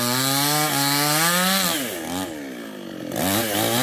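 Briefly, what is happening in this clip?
New West 628 two-stroke chainsaw at full throttle cutting into a sengon tree trunk with a sharp, well-set chain, its engine pitch sagging and recovering over and over as the bar bites into the wood.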